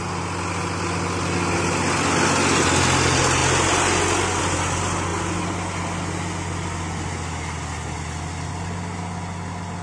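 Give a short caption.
Sonalika diesel tractor engine running steadily under load as it drags cage wheels and a puddler through wet paddy mud.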